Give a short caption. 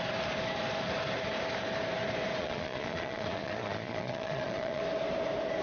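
MTH RailKing O-gauge Pennsylvania Railroad Aerotrain model running on three-rail track: a steady rolling rumble of the wheels with a steady whine.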